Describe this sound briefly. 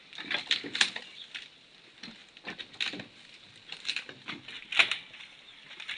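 Dry woven bamboo (amakan) wall panel crackling and rustling as it is pried and pulled off its wooden frame.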